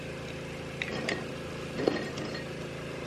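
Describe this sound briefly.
A steady low hum, with a few faint clicks and clinks of a metal spoon against a cereal bowl as a small child eats.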